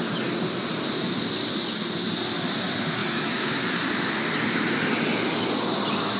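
Steady outdoor noise heard from a bicycle rolling along a city street: a low even rumble with a steady high-pitched hiss over it.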